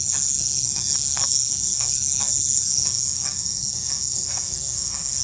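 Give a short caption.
Old radio transformer driven by a 555-timer PWM circuit and power MOSFET, giving a steady high-pitched whine over a low hum.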